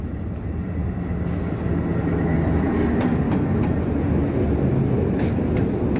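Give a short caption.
Hitachi diesel-electric locomotive and its passenger coaches running slowly past at close range.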